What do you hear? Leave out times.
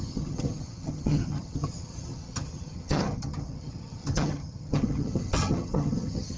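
A handful of sharp metal knocks and clanks as scrap is handled and yanked at, over a steady low hum.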